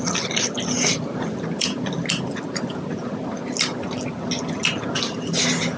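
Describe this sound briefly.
Close-up chewing of a hand-fed mouthful of rice and buffalo meat, with frequent short, sharp wet clicks and smacks of the lips and mouth at an irregular pace. A low steady hum runs underneath.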